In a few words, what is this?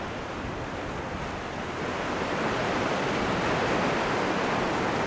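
ocean waves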